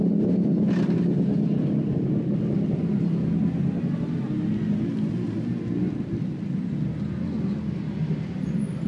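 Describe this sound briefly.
Rally car engines running as the cars drive past one after another.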